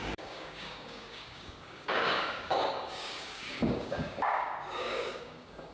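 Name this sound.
barbell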